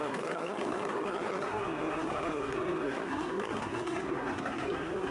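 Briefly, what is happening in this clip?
Dirt bike engine running under load, its revs rising and falling continuously with the throttle, with a few sharp knocks from the bike over rough ground.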